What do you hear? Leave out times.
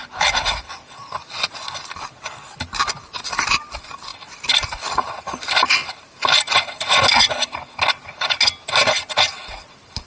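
A meerkat digging right at the microphone: its claws scrape the ground and grit crackles and patters against the camera.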